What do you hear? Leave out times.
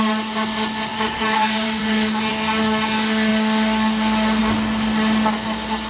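Compressed-air cleaning gun blowing on a car's interior door panel: a loud steady hiss with a steady pitched hum under it.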